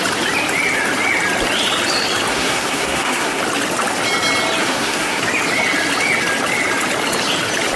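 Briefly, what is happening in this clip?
Steady running, trickling water, with short high chirps now and then.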